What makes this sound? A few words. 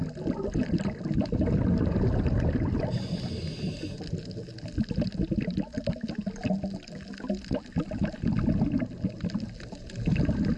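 water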